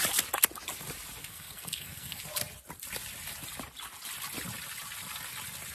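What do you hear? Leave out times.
A jet of water spraying and splashing into a collapsible plastic dog pool, with a dog biting and splashing at the stream.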